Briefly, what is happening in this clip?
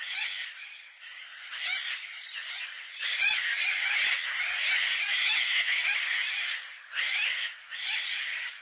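Gang-gang cockatoo calling over and over, the calls running together into near-continuous stretches at times.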